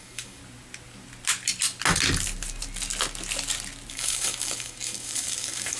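Trading-card packaging being handled on a table, crinkling and rustling. A few sharp clicks come just before one and a half seconds in, then a louder thump, then steady crinkling.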